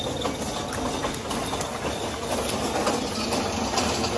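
Steady low hum of refrigerated freezer cases and store ventilation, with a few light knocks, the loudest near the end, as a glass freezer door is opened and a cardboard box of frozen fish is lifted out.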